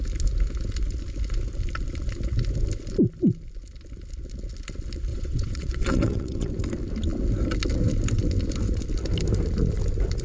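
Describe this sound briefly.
Underwater sound picked up by a diver's camera swimming over a reef: a steady low rumble of water moving past the housing.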